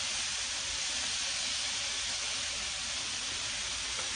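Onion, tomato and peppers sizzling in a hot wok as a splash of vinegar goes in: a steady hiss of frying and steam.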